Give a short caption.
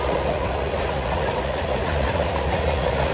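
Freight cars of a long train, including tank cars, covered hoppers and autorack cars, rolling past with a steady rumble and rattle of steel wheels on rail and a light clickety-clack.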